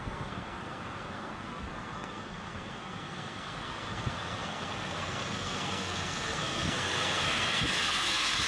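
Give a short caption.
Road vehicle noise.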